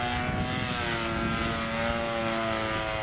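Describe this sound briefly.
Radio-controlled Extra 300 aerobatic plane's 50cc two-stroke gas engine and propeller in flight.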